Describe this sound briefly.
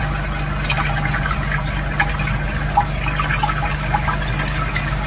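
Thin stream of water from a tap trickling and dripping onto a cat's head, with small splashes, over a steady low hum.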